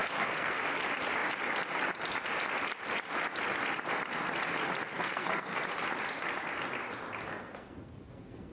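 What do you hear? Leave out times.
Audience applauding.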